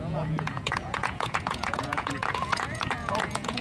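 Indistinct chatter of a group of children and adults, with many irregular sharp clicks and taps throughout.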